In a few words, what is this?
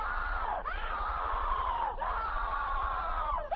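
screaming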